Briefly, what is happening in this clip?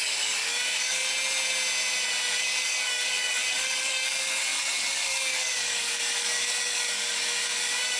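Electric drill spinning a rubber adhesive-removal (eraser) wheel against car paintwork, running steadily with a high whine as it rubs off leftover trim-strip adhesive.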